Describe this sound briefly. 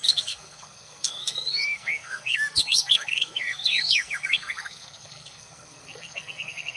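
Songbirds chirping and singing in a string of varied phrases: sweeping whistles, quick trills and runs of short notes, with brief pauses between them.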